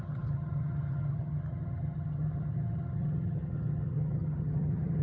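Low engine rumble of a fire truck approaching along the highway, growing steadily louder. A faint siren tone winding down fades out in the first second or so.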